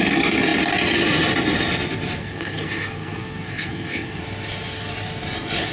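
Cardboard packaging rustling and scraping as a white card insert is lifted out of the camera box. It is loudest for a second or so and then fades, followed by a few light taps and clicks.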